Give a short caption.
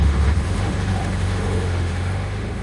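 Small rear-engined car, a SEAT 600, running at idle.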